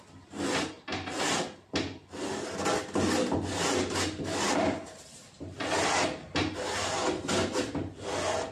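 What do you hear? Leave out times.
Corner of a thin wooden zero-clearance table-saw insert blank being rounded by hand: a run of irregular scraping, rasping strokes of wood rubbing on wood.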